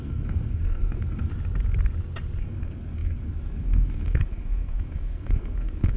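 Low rumble of a vehicle driving a bumpy dirt trail, heard from inside the cabin, with knocks and rattles as it jolts over ruts; a few louder jolts near the end.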